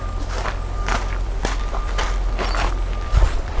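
Footsteps on a gravel path, roughly two steps a second, over a steady low rumble, with a heavy low thump near the end.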